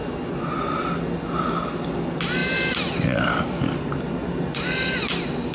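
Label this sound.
electric screwdriver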